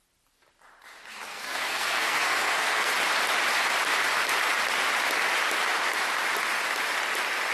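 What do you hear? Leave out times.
Audience applauding.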